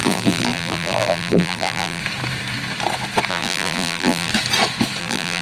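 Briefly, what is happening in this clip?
Fried rice sizzling in a metal wok, with a metal spatula scraping and clacking against the pan in irregular runs as the rice is stir-fried.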